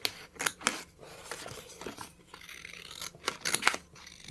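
Metal scissors snipping through a square of paper: a run of short snips, a pause of about two seconds, then another run of snips.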